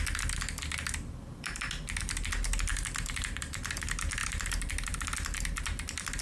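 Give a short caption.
Continuous typing on a Mars80 mechanical keyboard with lubed Kailh Box Jade clicky switches on an aluminum plate: a dense stream of sharp key clicks with a few brief pauses. It sounds faint and muted because the microphone is far from the keyboard.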